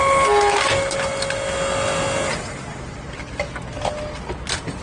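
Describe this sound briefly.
A log splitting under the wedge of an AL-KO KHS 5204 5-ton hydraulic log splitter.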